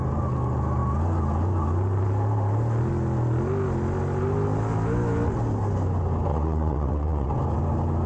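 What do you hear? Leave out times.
Dirt late model race car's V8 engine heard from inside the cockpit while lapping a dirt oval.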